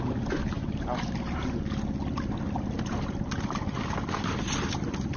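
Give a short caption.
Small fishing boat's engine idling steadily, with a couple of short knocks in the boat.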